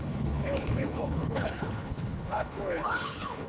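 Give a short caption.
Young football players shouting and calling to each other across the pitch. There are a few sharp thuds of the ball being kicked.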